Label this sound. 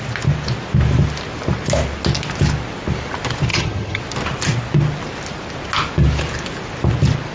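slime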